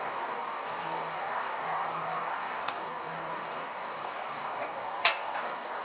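Twig-and-stick fire in a steel-can rocket stove burning quietly with a steady rush and a few faint crackling ticks. Near the end comes one sharp metallic clink as a cast iron skillet is set down on the stove top.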